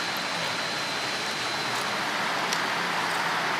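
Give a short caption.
Steady outdoor background hiss, even and unchanging, with a few faint light clicks.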